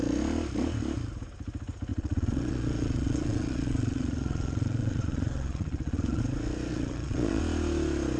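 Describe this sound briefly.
KTM 500 EXC enduro bike's single-cylinder four-stroke engine, heard from the rider's helmet, revving up and down over and over as the throttle is worked.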